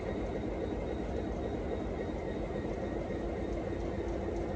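EMD 12-645E3C turbocharged two-stroke V12 diesel engine of an N class locomotive running, a steady low rumble heard close beside its closed engine-room doors. A faint steady tone comes in about three and a half seconds in.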